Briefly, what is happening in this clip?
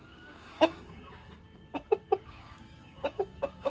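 Dominant Brown (D-102) breeder chickens clucking.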